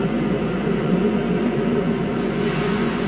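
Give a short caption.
Airbrush spraying clear coat in repeated short bursts of hiss, about a dozen in quick succession.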